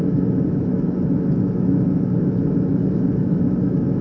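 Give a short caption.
Steady background hum with a constant low tone over an even hiss, and no distinct events.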